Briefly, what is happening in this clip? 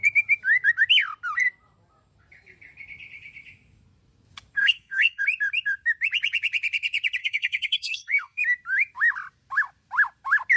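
Black-naped oriole calling close by: loud bursts of rapid, harsh chirps, some notes falling sharply in pitch, repeated with short pauses between bursts.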